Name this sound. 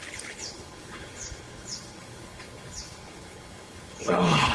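shower water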